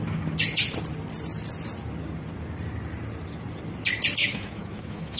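A small bird singing two short bursts of rapid, high-pitched chirps, about three seconds apart.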